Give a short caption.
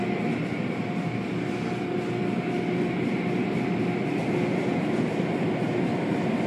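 Automatic tunnel car wash running: a steady churn of spinning cloth brushes and water spray over a constant machinery hum.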